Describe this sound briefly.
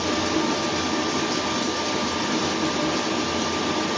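Cremains processor running steadily, its motor grinding brittle cremated bone fragments down to ash.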